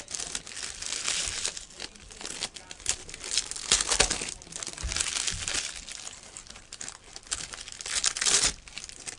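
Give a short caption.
Foil wrappers of trading-card packs crinkling and tearing as they are ripped open by hand.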